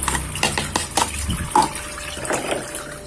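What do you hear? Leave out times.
Toy kitchen sink's faucet running a thin trickle of water into the plastic basin, with clusters of sharp clicks and taps as plastic toy fruit is handled and cut with a wooden toy knife.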